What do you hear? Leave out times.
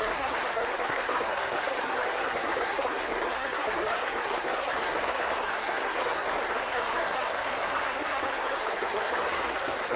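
Creek water flowing in a steady, even rush.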